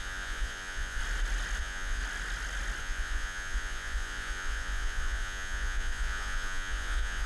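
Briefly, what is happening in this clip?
Steady rushing of fast river current over a rocky bed, with a deep rumble underneath.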